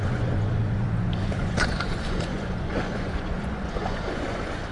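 A hooked salmon splashing and thrashing at the surface of a shallow river, over a steady low rumble of wind and flowing water. A single sharp click a little under two seconds in is the loudest sound.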